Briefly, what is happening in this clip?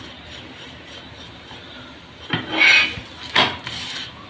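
Flat spatula scraping and pressing a paratha on an iron tawa: light, repeated scrapes.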